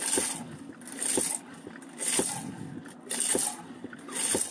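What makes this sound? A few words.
hand pump filter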